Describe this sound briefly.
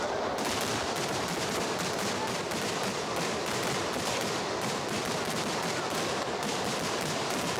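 A festival fireworks display at full barrage: firework bangs follow so closely that they run together into one continuous, loud crackling din.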